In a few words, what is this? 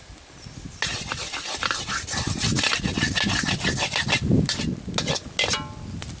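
stirring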